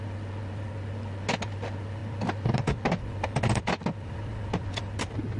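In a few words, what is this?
lathe chuck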